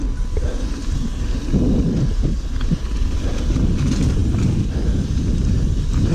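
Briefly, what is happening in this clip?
Mountain bike riding on a dirt singletrack, heard from a handlebar camera: a steady low rumble of wind and tyres on the microphone, with scattered clicks and rattles as the bike goes over bumps.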